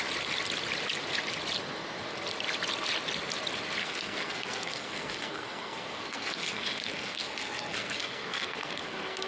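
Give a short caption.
Kayak paddle strokes.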